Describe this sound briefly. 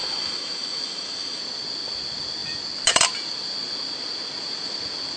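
Night insects trilling in one steady, unbroken high tone.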